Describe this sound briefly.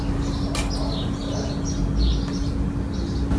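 Soft handling of a fabric lining and crocheted bag, with a steady low hum and faint high bird chirps recurring in the background.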